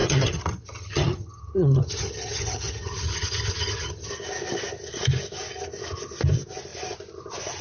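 A steel bowl scrubbed by hand in a stainless steel sink: steady rubbing and scraping of metal, with a couple of dull knocks from the dish against the sink.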